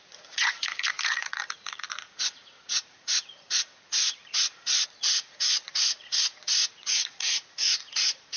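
Aerosol can of Rust-Oleum Rust Reformer being shaken, the mixing ball rattling inside: a few uneven rattles at first, then steady shaking at about two to three rattles a second.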